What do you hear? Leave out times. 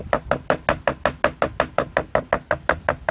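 Cleaver chopping fast on a round wooden chopping board, mincing snail meat with dried red chillies into a paste.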